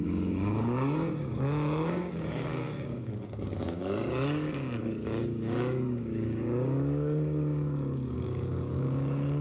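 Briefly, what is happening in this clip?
Race car engines running around a short oval track, their pitch repeatedly rising and falling as the cars accelerate, lift and pass by.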